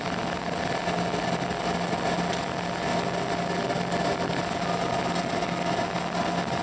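Cabin noise of an Embraer ERJ-145 regional jet taxiing after landing: its two rear-mounted Rolls-Royce AE 3007 turbofans at low thrust give a steady hum with a low tone and a mid-pitched tone over an even rush of noise.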